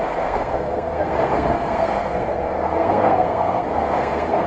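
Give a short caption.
Lada Niva's engine running hard while the vehicle is stuck in a bog, its wheels churning through mud and water with a steady rushing noise.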